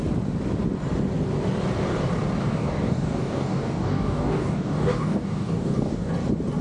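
Wind rushing over the microphone of a moving bicycle, with road traffic passing alongside on a busy highway.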